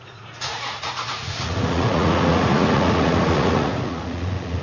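Car engine cranking and starting: a short burst of cranking about half a second in, then the engine catches, flares up and settles to a steady idle.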